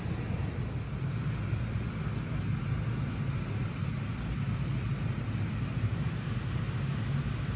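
Steady low rumble with a fainter hiss above it, even throughout, with no breaks or knocks.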